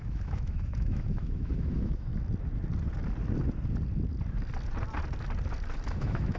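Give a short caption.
Wind buffeting a helmet-mounted camera's microphone during a fast downhill mountain-bike descent, with tyres crunching over loose dirt and stones and frequent clicks and knocks from the bike on the rough ground.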